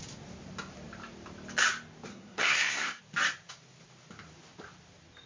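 Packing tape being pulled off a handheld tape dispenser to seal a cardboard box: three rasping pulls, a short one, a longer one and another short one, in the second half.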